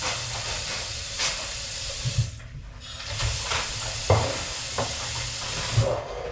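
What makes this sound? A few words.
water tap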